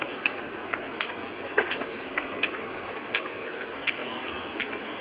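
Skipping rope ticking against a concrete floor as it turns, a short sharp click about every three-quarters of a second, now and then doubled.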